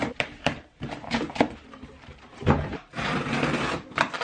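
Cardboard boxes being cut open with scissors: irregular snips and crackles of packing tape and cardboard, with a longer scraping, tearing rustle about three seconds in.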